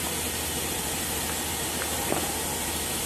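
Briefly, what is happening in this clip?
Hot air PVC welder blowing a steady hiss of hot air through its welding nozzle while a PVC sheet is fed under the pressure roller.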